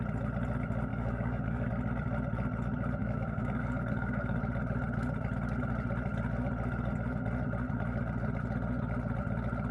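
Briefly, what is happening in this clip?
Dodge Challenger engine running steadily at idle.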